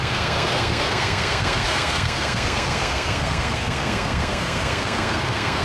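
Ocean surf washing onto the beach, a steady rush that swells twice, with wind rumbling on the microphone.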